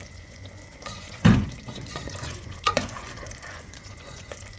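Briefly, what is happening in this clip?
A spoon stirring thick chicken curry in a metal pot.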